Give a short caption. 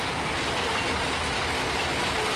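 Freight train rolling past: a steady rumble and rattle of wheels on the rails.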